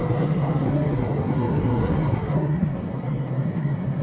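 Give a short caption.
The Detroit Diesel Series 60 diesel of a 2002 MCI D4000 coach bus, heard from inside the bus, running under way with its pitch and level shifting several times.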